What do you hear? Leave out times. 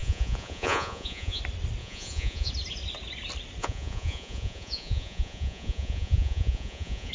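Small birds chirping repeatedly.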